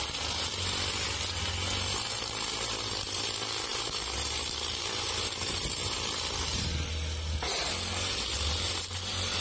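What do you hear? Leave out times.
Four-stroke brush cutter with a nylon line head running steadily at cutting speed, its engine humming under the constant hiss of the spinning line whipping through short grass.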